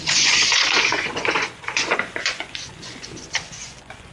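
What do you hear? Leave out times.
Handwritten sheets of lined notebook paper being turned and shuffled by hand: soft rustling in a few bursts, with some sharp crinkles and clicks in between.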